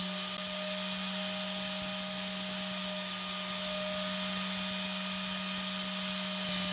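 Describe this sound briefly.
Small electric power tool motor running at a steady speed with a high whine.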